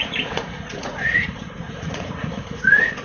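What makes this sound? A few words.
bird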